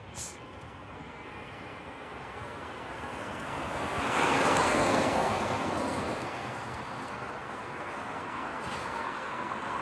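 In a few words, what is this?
passing car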